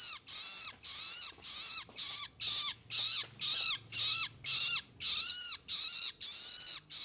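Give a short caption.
Juvenile long-tailed shrike (cendet) giving its begging call ('loloan'), a fledgling asking to be fed while gaping and fluttering its wings.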